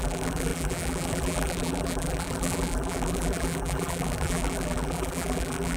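Steady low rumble of background room noise in a hall, with no other distinct sound.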